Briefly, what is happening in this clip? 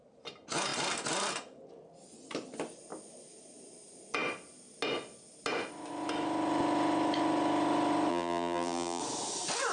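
A small sledgehammer strikes the wheel studs of a 1985 Chevy K10 front rotor hub to knock them out.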